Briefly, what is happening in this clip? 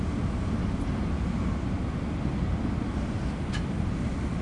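Cabin noise of an N700-series Shinkansen running at speed: a steady deep rumble from the running gear and rails.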